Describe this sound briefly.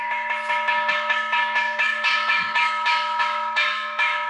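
Temple bell struck over and over, each strike ringing on with several clear metallic pitches.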